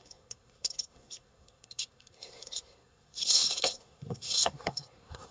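A rope being handled and pulled through a pulley, with scattered light clicks of the hardware. There are two short rustling runs of rope sliding, about three and four seconds in.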